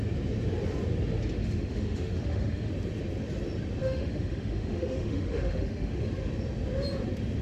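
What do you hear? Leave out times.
A train of empty steel coal hopper cars rolling past: a steady rumble of steel wheels on rail, with scattered faint squeals and clicks.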